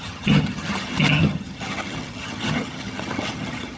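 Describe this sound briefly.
Handling noise as a plastic clip-in fan unit is fitted into a fabric fan jacket: cloth and mesh rustling.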